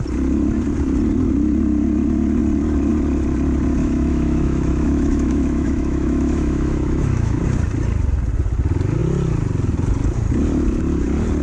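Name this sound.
motorcycle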